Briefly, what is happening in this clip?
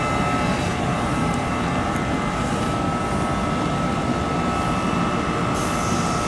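Two NJ Transit ALP-46 electric locomotives standing at the platform, their on-board equipment running with a steady rumble and a constant high whine.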